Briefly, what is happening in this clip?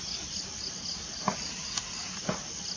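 Low rumble of an Airbus A320-family airliner's jet engines, slowly fading as it climbs away after take-off.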